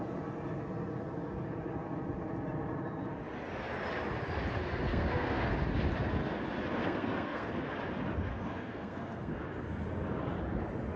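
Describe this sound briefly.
Jet aircraft engines of two aerobatic jets flying overhead in formation. First a whine that falls slightly in pitch.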